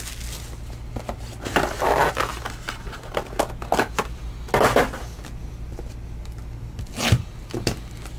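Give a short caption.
Wrapping being torn and crinkled off a sealed box of trading cards.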